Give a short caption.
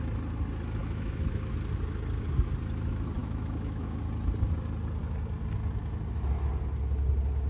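Ford Mondeo Mk4's 2.0 TDCi four-cylinder diesel engine idling steadily.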